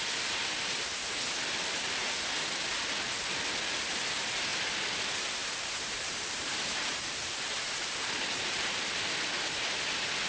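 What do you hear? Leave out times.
Steady loud rushing hiss of wind and road noise while riding a vehicle along a paved road.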